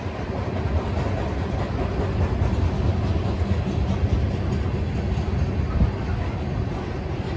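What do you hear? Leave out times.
Freight train of tank cars rolling past: a steady rumble of steel wheels on rail with light, repeated clicking.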